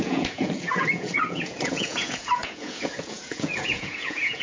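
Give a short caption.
Big-6 turkey poults peeping.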